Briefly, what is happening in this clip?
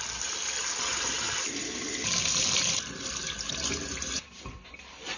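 Kitchen tap running into a stainless-steel sink, water splashing over produce being rinsed, in loud stretches that stop and start.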